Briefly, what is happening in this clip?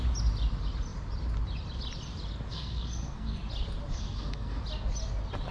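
Many small birds chirping in quick, repeated short calls, over a low background rumble and a walker's footsteps.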